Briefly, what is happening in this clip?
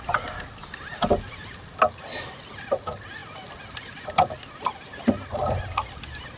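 Shimano Saragosa 10000 spinning reel being cranked to wind a hooked fish up from deep water.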